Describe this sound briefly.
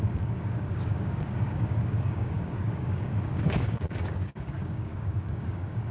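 Steady low hum of a car's engine running, heard from inside the cabin.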